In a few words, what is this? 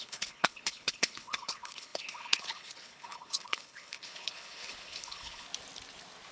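clay patting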